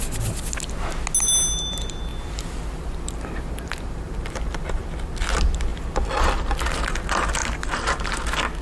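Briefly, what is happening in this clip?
Fingers handling the crisp toasted crust of a grilled cheese sandwich.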